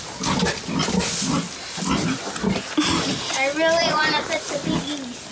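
A litter of young piglets grunting in short, low pulses about every half second. A higher, wavering call comes about three and a half seconds in.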